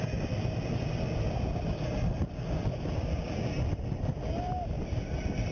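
Wind buffeting the mounted camera's microphone over the rumble of a steel roller coaster train running along its track at speed, with a rider's short yell about four and a half seconds in.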